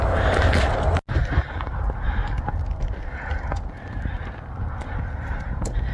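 Wind rumbling on a phone microphone, with faint footsteps on a dirt trail; the sound cuts out completely for a moment about a second in.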